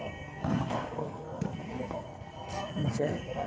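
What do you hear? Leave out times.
A volleyball being struck hard by hand again and again in an underhand volleyball rally.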